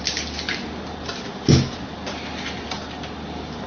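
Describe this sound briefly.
A spool of solder wire being handled and unwound by hand: small clicks and ticks.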